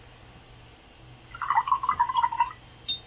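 A paintbrush swished in a jar of rinse water for about a second, a faint run of quick watery clicks and clinks, followed by one sharp tap.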